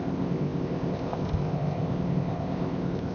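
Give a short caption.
Polaris RZR Trail S 1000 side-by-side's twin-cylinder engine running at a steady trail-cruising pace, its pitch rising and falling a little with the throttle.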